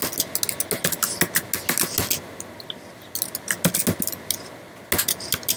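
Typing on a computer keyboard: quick runs of keystroke clicks, broken by two short pauses, as a password is typed in and then typed again to confirm it.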